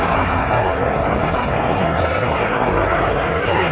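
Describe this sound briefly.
Lockheed Martin F-35B stealth fighter's Pratt & Whitney F135 jet engine running loud and steady as the jet flies slowly with its gear down.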